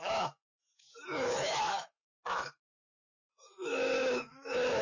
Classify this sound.
Sound effects > Human sounds and actions